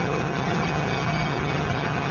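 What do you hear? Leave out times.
A GE 80-ton diesel switcher locomotive running steadily as it slowly pulls a train of passenger cars past.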